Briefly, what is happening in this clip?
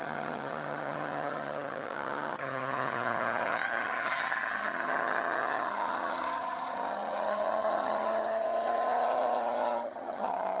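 Several sports cars driven hard past a trackside microphone, one clip after another. Their engines rev up through the gears with a climbing pitch, drop at each shift or lift, and climb again, with abrupt changes where the clips are cut together.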